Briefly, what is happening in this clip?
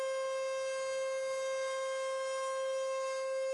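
E.D. Bullard 3H27 "Weltex" outdoor warning siren sounding its full-alert signal: a loud, steady tone that holds one pitch with strong overtones, neither rising nor falling.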